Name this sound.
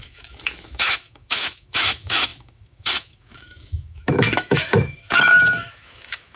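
spray can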